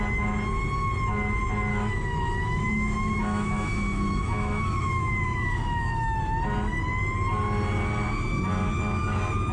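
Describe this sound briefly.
A fire truck's siren winding up and coasting down again and again in uneven rises and falls, heard from inside the cab over the truck's engine.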